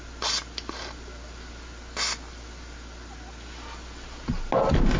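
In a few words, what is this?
aerosol spray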